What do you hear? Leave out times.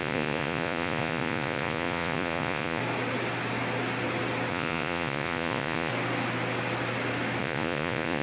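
Steady mechanical hum with an even hiss over it, unchanging throughout.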